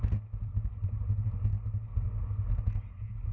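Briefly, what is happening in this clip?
Wind rushing over the microphone of a handlebar-mounted camera on a road bike at speed, with tyre and road noise and frequent sharp clicks and rattles.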